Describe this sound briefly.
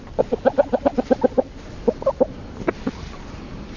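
Índio gamefowl chickens in a pen clucking and calling.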